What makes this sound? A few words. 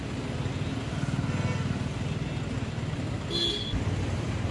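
vehicle engine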